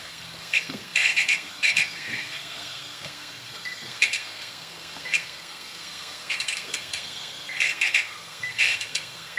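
RC 2WD buggies and short-course trucks racing on a carpet track: a steady high motor whine, broken several times by bursts of sharp clattering from the cars hitting the track edges and ramps.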